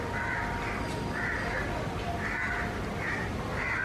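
A bird calling over and over in the background, about six short harsh calls spaced half a second to a second apart.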